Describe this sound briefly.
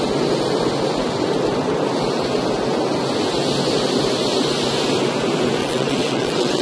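Wind and rain heard from a car driving through a rainstorm: a steady rush with a hiss on top that swells gently now and then.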